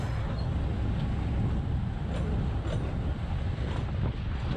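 GE 80-ton diesel-electric switcher under way, its engines running with a steady low rumble, with a few faint clicks on top.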